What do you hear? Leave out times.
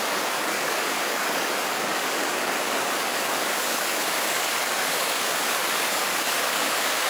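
Muddy floodwater of a river in spate rushing over a flooded road and through foaming rapids, a steady loud rushing that does not change.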